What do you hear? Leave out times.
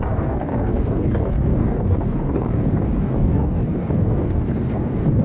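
Wind buffeting the microphone as a low rumble, with scattered faint knocks.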